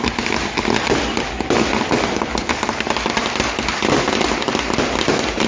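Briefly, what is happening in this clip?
Firecrackers and ground fireworks going off: a dense, continuous crackle of many rapid sharp cracks and pops.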